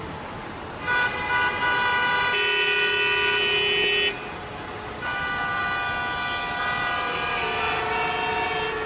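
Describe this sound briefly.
Vehicle horns honking in street traffic: several steady horn tones overlap.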